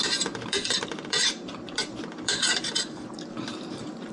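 A metal spoon scraping and clinking in an escargot dish, scooping up the baked cheese, onion and garlic topping. There are several quick scrapes in the first three seconds, then it goes quiet.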